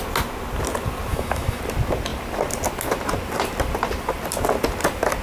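Clear plastic window tray and cardboard box of an action figure being opened and handled by hand: irregular small clicks, crackles and taps of stiff plastic.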